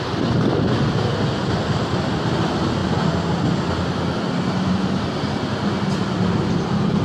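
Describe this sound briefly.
Steady city road traffic of cars, pickups and motorbikes passing below.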